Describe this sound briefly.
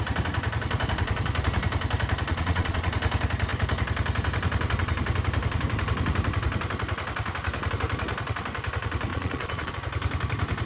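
Hinota walk-behind two-wheel tractor's single-cylinder diesel engine running steadily under load as it pulls a plow through sandy soil.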